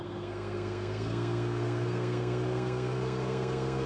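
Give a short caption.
Mitsubishi Delica camper van driving, its engine running steadily.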